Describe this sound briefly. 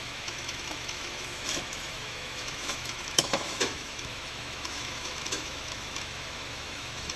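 Scattered light clinks and taps of kitchen utensils against dishes, over a steady faint background hiss, while marinade paste is spread onto salmon fillets.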